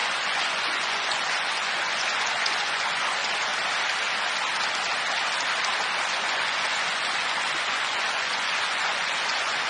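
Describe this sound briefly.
Steady rain falling, an even patter of many drops with no single sound standing out.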